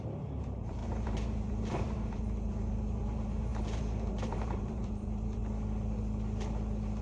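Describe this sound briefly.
Alexander Dennis Enviro500 MMC double-decker bus under way, heard from inside the upper deck: engine and driveline running with a steady hum, amid body rattles and knocks.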